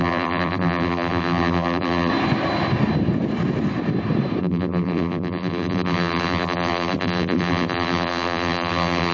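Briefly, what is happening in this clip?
Boeing 747-400's four General Electric CF6 turbofan engines running as the jet taxis and turns on the runway: a steady jet whine with a high tone over a broad rush.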